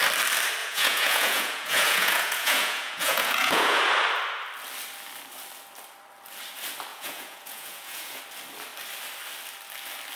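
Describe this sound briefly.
Mylar foil letter balloon crinkling and crackling loudly under stomping feet in socks.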